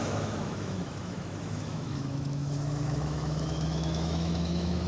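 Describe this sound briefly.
Car engine running at low revs as the car is manoeuvred backward off the road.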